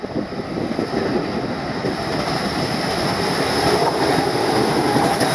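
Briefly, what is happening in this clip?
Indian Railways diesel-hauled passenger train passing close by at speed.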